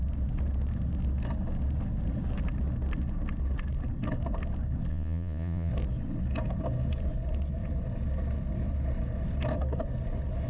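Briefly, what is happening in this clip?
Mountain bike being ridden at speed, with heavy wind buffeting on the GoPro microphone, a steady hum and scattered sharp clicks and rattles from the bike over rough ground.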